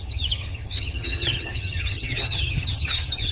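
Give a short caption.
Small birds chirping: a steady run of quick, high chirps that keeps repeating.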